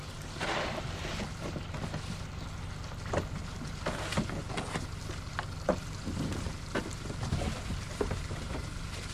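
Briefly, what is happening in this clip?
Boat engine idling steadily, with scattered clunks and knocks of gear being handled and loaded aboard.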